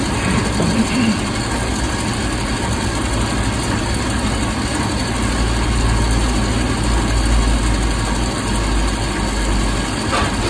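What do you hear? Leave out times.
Ice maker running.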